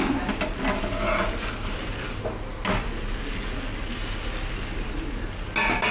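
Steel flat spatula scraping over a rice-flour roti on a hot nonstick tawa, with a light sizzle. Then three sharp clicks: one about three seconds in and two close together near the end.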